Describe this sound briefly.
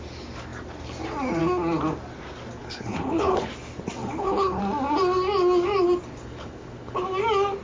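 Small dog growling over its bowl of ice cream in several wavering, drawn-out bouts.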